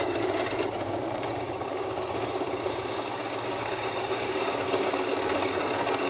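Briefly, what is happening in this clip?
Short clinks and knocks of steel plates and tools being handled.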